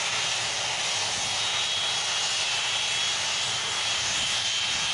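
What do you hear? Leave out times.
Boeing 747-400's four Rolls-Royce RB211 turbofans at taxi power: a steady jet whine and roar.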